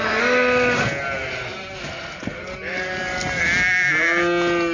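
Several sheep bleating, long overlapping calls of different pitches, with a lull in the middle and the loudest call about four seconds in.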